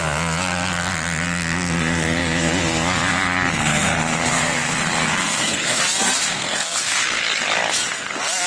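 Motocross dirt bike engines revving as bikes ride past close by, the pitch wavering up and down with the throttle. About three and a half seconds in, the sound turns rougher, a mix of several bikes running at once.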